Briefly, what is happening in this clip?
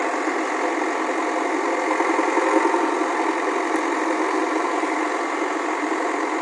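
JCB 3DX backhoe loader's diesel engine running steadily as the backhoe digs.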